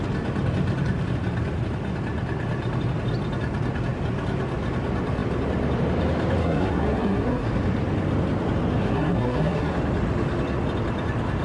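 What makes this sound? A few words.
traffic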